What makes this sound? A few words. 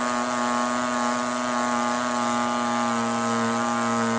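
vibrator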